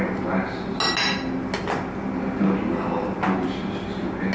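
A spoon clinking and knocking against the inside of a saucepan while cooked apple pieces are scooped out onto a plate: two sharp clinks about a second in, then several lighter taps.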